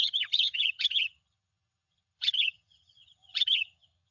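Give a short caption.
Sooty-headed bulbul calling.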